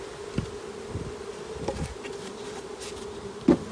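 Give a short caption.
Honeybee swarm humming steadily, a dense drone from the mass of bees at the hive box.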